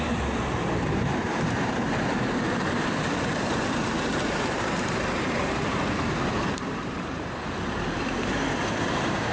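Street traffic: a steady rush of passing cars and other vehicles, easing briefly about six and a half seconds in, with a single sharp click near the end.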